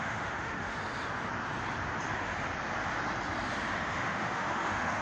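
Steady road traffic noise: cars and tyres passing through a busy multi-lane intersection, an even hiss without any single distinct event.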